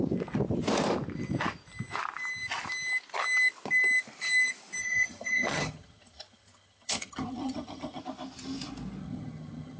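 Car warning chime beeping rapidly amid door-handling thumps, until a car door shuts with a loud thump about six seconds in and the beeping stops. About a second later the Toyota Cami's engine starts quickly and settles into a steady idle.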